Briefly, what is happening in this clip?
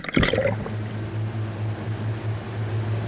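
Underwater water noise with irregular clicks and knocks from a diver's camera.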